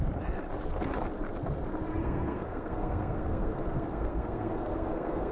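Riding a Super73 electric bike over a bumpy dirt trail: wind rushing over the microphone, with a low rumble and frequent knocks from the tyres on the rough ground. A faint steady hum comes in about two seconds in.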